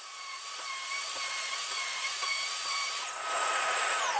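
Festool plunge router running at full speed with a high whine as its large-diameter bit plunges into stacked MDF, the pitch wavering slightly under the cut. Near the end the router is switched off and winds down, its pitch falling.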